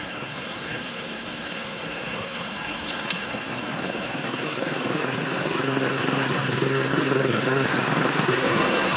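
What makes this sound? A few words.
engine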